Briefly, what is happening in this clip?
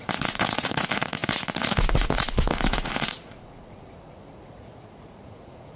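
Crackling firework (a ground crackle effect) going off.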